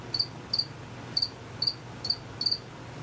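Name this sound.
cricket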